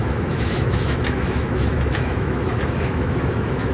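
A steady low background rumble, with a few faint clicks and rubs from hookah parts being handled.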